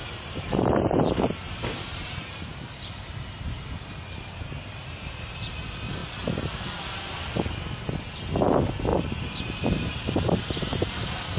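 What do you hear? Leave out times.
Wind buffeting the microphone in gusts, with three stronger swells spread through, over a steady hiss.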